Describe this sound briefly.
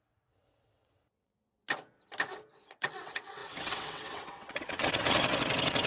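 A 360 cubic-inch FE V8 is started on gasoline poured into the intake.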